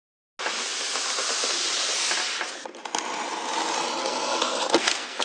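A moment of silence, then packaging being handled as a Styrofoam delivery box is opened: a loud, steady crinkling hiss for about two seconds, then scattered rustling, clicks and a few sharp knocks.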